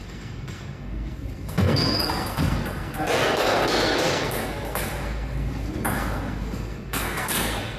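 Table tennis ball clicking off bats and table during a rally, with a heavy thud about two seconds in. A few more scattered light clicks of the ball follow as play resumes.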